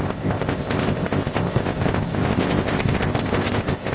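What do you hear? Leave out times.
Running noise of a moving passenger train heard from an open door or window: wheels on the rails and rushing air, with wind on the microphone.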